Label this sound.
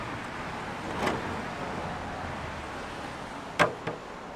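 plastic body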